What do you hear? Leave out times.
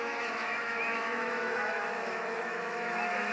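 A field of race trucks running together on a paved oval, several engines droning at once. Their pitches slide slightly up and down as the trucks go around.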